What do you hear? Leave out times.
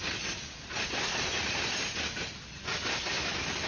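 Empty steel coal hopper cars of a freight train rolling past over rail joints and crossing diamonds.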